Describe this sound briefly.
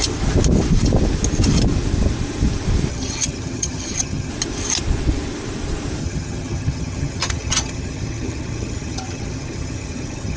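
Scattered light metallic clicks and taps of a steel workpiece and tongs against the anvil while the chisel's corners are worked down, over a steady low hum.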